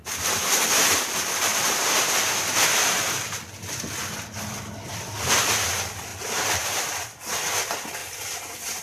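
Clear plastic packaging crinkling and rustling as it is pulled off and crumpled in the hands. It starts about half a second in, is loudest over the next few seconds, and eases off near the end.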